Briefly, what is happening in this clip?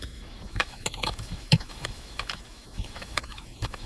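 Metal hand tools clicking and tapping against the valve-train parts of a Detroit Diesel 2-53 cylinder head: a long bar levering at a rocker and a small tool working among the followers and springs. The clicks are light and irregular.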